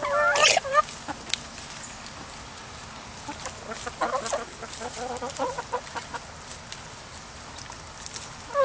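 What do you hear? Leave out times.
Backyard hens clucking and giving short calls while they peck at a cantaloupe, in scattered bursts.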